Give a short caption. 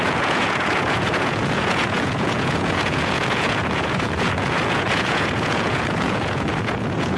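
Steady wind rush over the microphone of a moving motorcycle, with the road and engine noise blended into it.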